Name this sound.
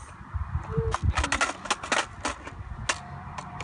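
toy blaster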